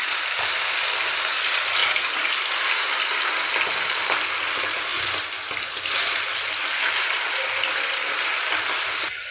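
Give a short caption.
Marinated chicken pieces deep-frying in hot oil in a kadai.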